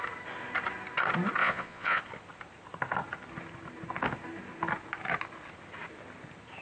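Dog chewing a dried beef ear: irregular crunches and cracks as its teeth work the hard chew, some coming in quick clusters.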